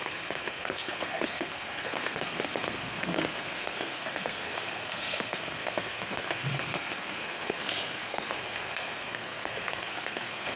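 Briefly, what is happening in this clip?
Asian elephants feeding in grass: irregular crackling and snapping of plants being torn up and chewed, over a steady high drone of insects.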